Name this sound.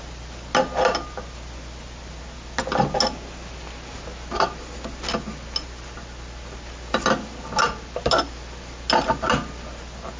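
wrench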